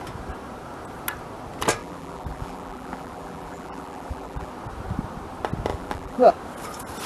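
Scattered faint clicks and knocks of a 12-gauge shotgun being handled at the bench while the shooter struggles with a fired case stuck in the chamber, with a short grunt-like vocal sound near the end.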